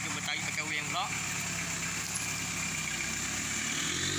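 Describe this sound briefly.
Engine of a loaded Daihatsu Delta lorry stuck in mud, running steadily.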